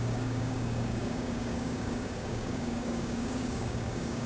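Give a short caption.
Korail Line 1 electric multiple unit standing with its doors open, its onboard air-conditioning and auxiliary equipment humming steadily, with a low tone that comes and goes.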